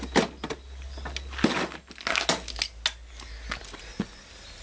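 Handling noise: scattered sharp clicks and short crinkly rustles, bunched near the start and around the middle.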